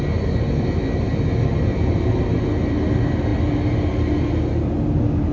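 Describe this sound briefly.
Taiwan Railways EMU3000 electric multiple unit rolling slowly past, with wheel-on-rail rumble and a steady electric whine from its Hitachi SiC-VVVF traction equipment.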